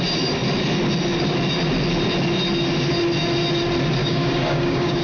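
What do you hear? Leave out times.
Running noise inside a Hamburg S-Bahn BR 471 electric multiple unit under way: a steady, loud rumble of wheels and running gear.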